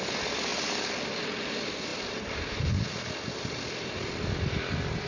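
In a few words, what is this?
wind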